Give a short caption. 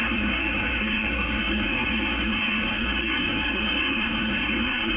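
Gyrocopter engine and propeller running at a steady speed: a constant drone with several fixed tones over a low rumble, holding even throughout.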